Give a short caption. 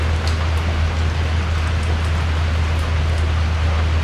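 Steady rain on a porch.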